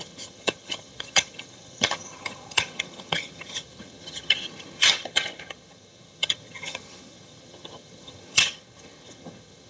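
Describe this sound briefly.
Tin snips cutting through sheet Kydex: a run of sharp snips and crunches at uneven intervals, some in quick clusters, as the jaws bite through the stiff plastic.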